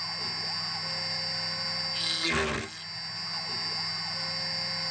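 CNC machine's spindle running with a steady high whine while a drill bit pecks into aluminium plate; about two and a half seconds in, the cut gets briefly louder and rougher as the bit plunges.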